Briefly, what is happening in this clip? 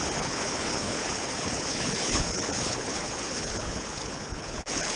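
Whitewater rapids rushing loudly around a kayak, with irregular low rumbles of wind buffeting the microphone.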